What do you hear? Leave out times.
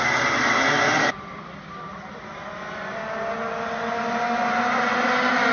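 A pack of 125cc Rotax Max two-stroke racing karts running at speed.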